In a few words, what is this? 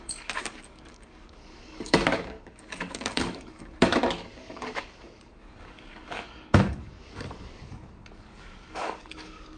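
impact driver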